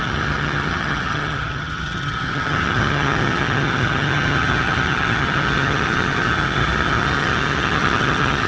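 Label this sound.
paramotor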